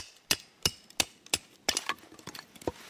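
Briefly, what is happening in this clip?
Bushcraft knife working dry kindling wood.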